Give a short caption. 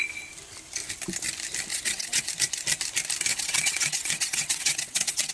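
Sharp knocks of walnuts being cracked with a hammer on a wooden stump.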